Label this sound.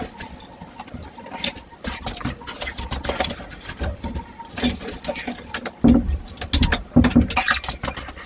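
drywall scraping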